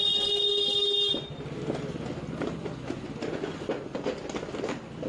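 A vehicle horn sounds one steady blast for a little over a second, then busy street noise with scattered clicks and knocks.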